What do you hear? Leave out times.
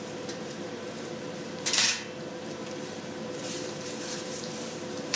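Scattered light clicks and knocks of a plastic cheese mould being handled and pushed down on a stainless steel press tray.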